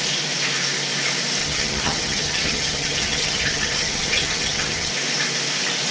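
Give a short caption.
A steady, even hiss.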